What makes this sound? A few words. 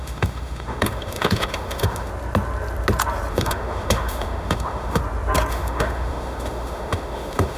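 knocks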